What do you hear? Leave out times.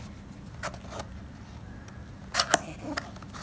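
Unboxing handling noise: a clear plastic tape seal being peeled off a cardboard box and the box being opened.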